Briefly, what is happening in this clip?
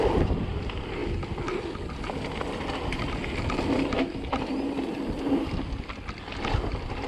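Wind buffeting the microphone, with frequent irregular knocks and rattles throughout.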